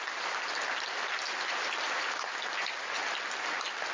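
Audience applauding: dense, steady clapping from a large crowd in response to the speaker's line.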